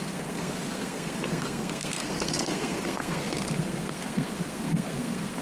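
Close-up scuffs and taps of a rock climber's hands and shoes moving on wet rock, with a cluster of sharp clicks about two to two and a half seconds in and a few short knocks later, the loudest about four and a half seconds in, over a faint steady hiss.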